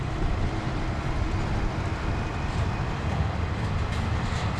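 Double-stack container freight train rolling past, steel wheels on rail and well cars giving a steady low rumble as the train gets moving again after a stop.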